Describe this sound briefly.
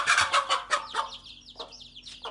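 A mother hen clucking over and over, breaking into louder squawking bursts several times, over the continuous high peeping of her chicks: alarm calls at a cobra threatening the brood.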